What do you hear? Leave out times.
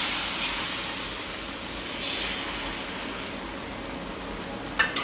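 Thin rava dosa batter sizzling as it is poured onto a hot, oiled dosa pan.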